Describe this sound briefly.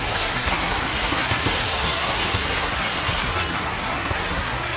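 Shallow river water flowing over a rock ford and small rapid, a steady rushing and rippling.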